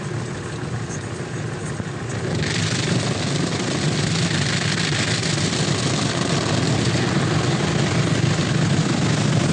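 Automatic car wash heard from inside the car: rotating brushes and water spray beating on the windscreen over a steady low hum. The hiss of spray grows louder about two and a half seconds in and stays up.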